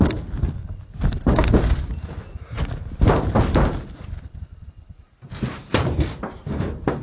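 Irregular hollow thunks and knocks on a rusty sheet-metal barn roof, in several loud clusters with a short lull just after the middle.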